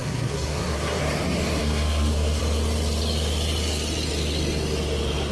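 Heavy cargo truck's diesel engine running under load close by on an incline: a steady low drone with road noise, loudest around two seconds in.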